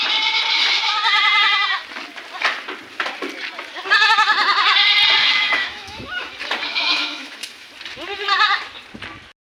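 Young goat bucks bleating: about four long, wavering bleats, the loudest about halfway through.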